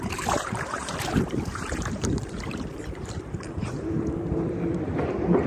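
Choppy sea water sloshing and splashing around a camera held at the surface, with wind on the microphone. A distant jet ski engine comes in faintly as a steady tone from about three and a half seconds in.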